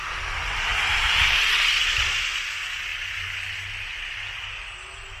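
A vehicle passing close by on the street, its road noise swelling to a peak about one and a half seconds in and then fading away.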